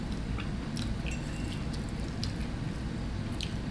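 Metal fork clinking and scraping against a plate while gathering noodles: a handful of light, separate clinks, one or two ringing briefly, over a steady low hum.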